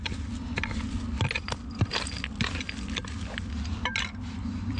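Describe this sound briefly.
Short-handled hoe chopping and scraping into stony soil.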